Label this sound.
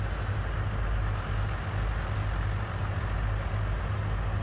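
car horn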